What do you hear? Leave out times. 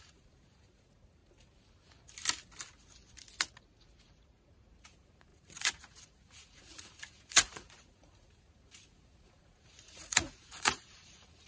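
Dry dead branches being snapped and broken off a shrub by hand.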